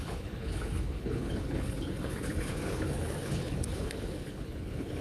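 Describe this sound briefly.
Freight train of tank cars rolling past: a steady low rumble of steel wheels on rail, with a few sharp clicks.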